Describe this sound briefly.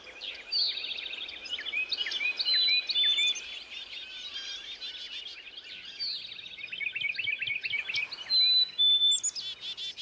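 Several songbirds singing at once: overlapping high chirps, trills and short whistled notes.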